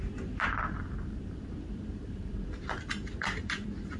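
A Chihuahua puppy's claws clicking on a hard laminate floor as it scrambles about: a sharp click about half a second in, then a quick run of four or five clicks near the end, with near silence between.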